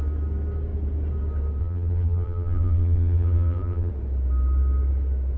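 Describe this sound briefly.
Caterpillar 140M motor grader reversing.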